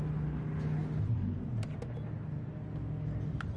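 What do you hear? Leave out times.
Car engine idling steadily at the gas pump.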